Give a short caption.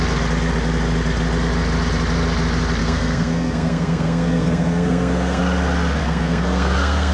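Polini Thor 250 single-cylinder two-stroke paramotor engine running.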